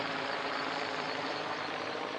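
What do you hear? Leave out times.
Mi-24P attack helicopter flying low overhead.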